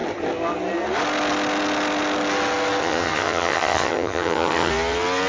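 Ducati Desmosedici MotoGP motorcycle's V4 engine revving, holding a high steady note, dipping about four seconds in, then rising in pitch as the bike accelerates away.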